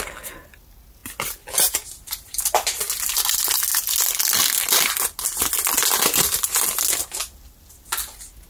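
Foil Pokémon TCG booster pack wrapper being torn open and crinkled, a dense crackling run from about two and a half seconds in until near the last few seconds, with a few scattered clicks before it.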